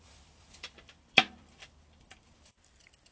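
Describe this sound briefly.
Knife slicing red cabbage on a cutting board.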